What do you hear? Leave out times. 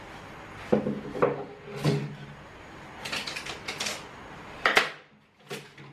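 Kitchen utensils knocking and clattering on a wooden cutting board.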